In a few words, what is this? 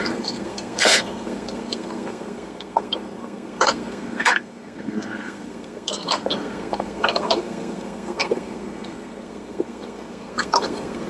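small parts handling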